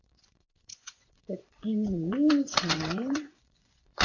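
A woman's wordless two-part hum, each part dipping then rising in pitch, over the crinkle and crackle of a vinyl backing sheet being peeled and handled. Short paper ticks come before it, and it is otherwise very quiet.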